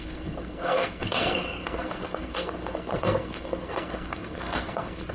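Fingers handling and tapping a sealed, shrink-wrapped trading-card box: a scattering of light, irregular taps and plastic rustles.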